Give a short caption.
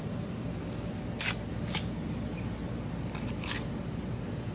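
Knife clicks and scrapes against a cutting board and the bones of a blackfin tuna as it is filleted: scattered short, sharp ticks over a steady low hum.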